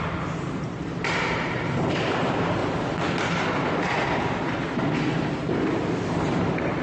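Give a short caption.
Goalie skate blades scraping on rink ice and leg pads thudding down onto it, in several separate strokes, over a steady low hum.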